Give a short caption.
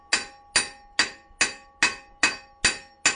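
Hammer blows on a Subaru XV Crosstrek's steel rear wheel hub, each strike ringing.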